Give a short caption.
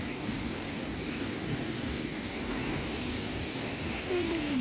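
Steady rushing of water in a gorge stream.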